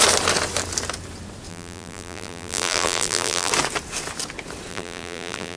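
Rustling, crinkling noise in two bursts of about a second each, near the start and about three seconds in, with a few faint clicks between.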